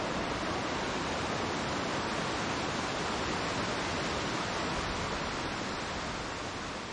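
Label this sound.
river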